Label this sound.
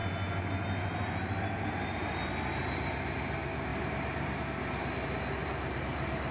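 diesel locomotive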